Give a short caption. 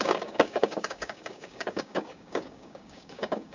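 Irregular light clicks, knocks and short scratchy rubs from the metal latches and handle of an old Simonsen toolbox being polished by hand with 0000 steel wool.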